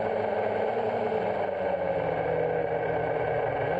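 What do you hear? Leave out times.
Quadcopter's electric motors and propellers whirring steadily, close to the microphone of the drone's own camera.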